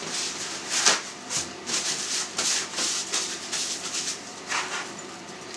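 Paper kitchen towel rustling in several short scrubbing strokes as greasy hands are wiped on it.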